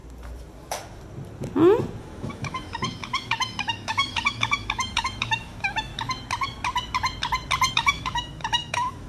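Indian ringneck parakeet calling: one rising squawk about one and a half seconds in, then a quick run of short, even chattering notes, several a second, for about six seconds.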